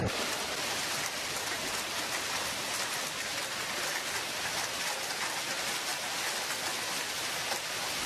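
Heavy hail mixed with rain pelting a paved street and the ground around it: a dense, steady hiss of countless small impacts, starting abruptly a fraction of half a second in.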